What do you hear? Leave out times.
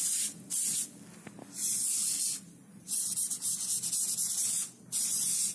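Dry pastel being rubbed into sketchbook paper by hand.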